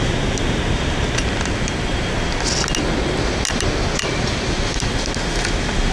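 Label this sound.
train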